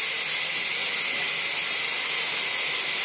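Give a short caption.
Horizontal band sawmill running and sawing a log on its carriage: a loud, steady, high-pitched hiss that holds without change throughout.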